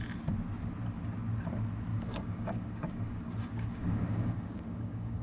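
Socket wrench on a long extension turning small bolts into a truck's dash: light scraping and scattered metal clicks from the socket, bolt and ratchet, over a steady low hum.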